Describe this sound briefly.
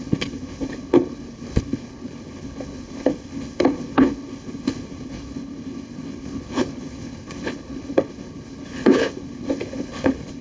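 A phone in a case being set down and shifted on a wireless charging pad on a wooden desk: scattered light taps and knocks, about a dozen.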